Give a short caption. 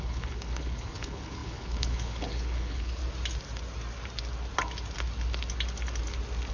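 Eggs and butter frying on a flat-top griddle: a steady sizzle scattered with small pops and crackles, over a low rumble.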